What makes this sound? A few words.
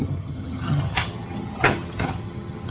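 hot air station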